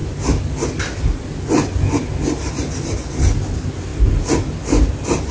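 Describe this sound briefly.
Green Crayola colored pencil shading on drawing paper in many short, repeated strokes, a faint scratchy rubbing.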